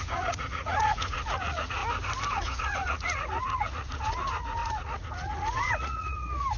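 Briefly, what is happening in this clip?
Newborn German Shepherd puppies whimpering and squeaking in short, high, arched cries.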